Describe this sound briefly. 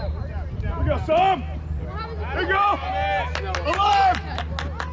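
Players and sideline spectators shouting during youth lacrosse play, high-pitched voices calling out in overlapping bursts.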